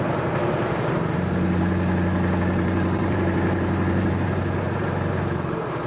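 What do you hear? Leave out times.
Scania 580 V8 diesel truck engine running while the truck drives, heard from inside the cab. The engine note shifts in pitch several times.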